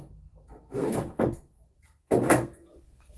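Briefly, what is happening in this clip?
Handling noises from stretching linen canvas over a wooden stretcher frame: cloth rustling, broken by a string of irregular knocks and clatters as the wooden frame is moved and set down.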